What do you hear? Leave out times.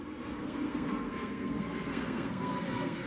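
Airbus A320neo jet climbing out after takeoff: loud jet engine noise with a whine that falls slowly in pitch as it passes and moves away.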